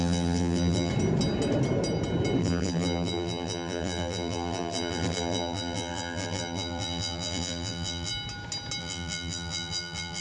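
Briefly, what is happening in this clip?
Railway level-crossing warning bell ringing in a fast, even rhythm, starting and stopping abruptly.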